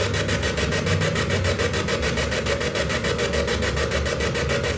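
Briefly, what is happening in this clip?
Spirit box sweeping through radio stations.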